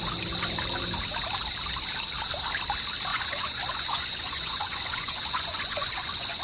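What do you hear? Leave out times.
River water trickling and splashing against the hull of a small boat, a steady run of small splashes over a constant high hiss.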